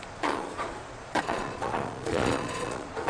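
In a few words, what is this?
metal tubing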